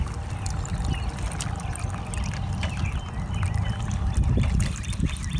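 Water trickling as it flows through a tube into the base of a plastic vacuum chicken waterer and its drinking tray, over a steady low rumble. A few low bumps come in the last couple of seconds as a hand handles the tube.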